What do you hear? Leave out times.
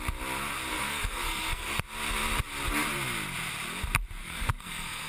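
Honda CRF250R motocross bike's 250 cc single-cylinder four-stroke engine, heard from a camera mounted on the bike, revving up and dropping back over and over as the rider accelerates, shifts and rolls off over the track. Short knocks and rattles from the bike over the bumps come through throughout.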